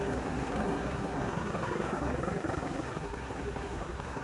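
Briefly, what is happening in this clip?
Helicopter turbine and rotor noise, loud and steady.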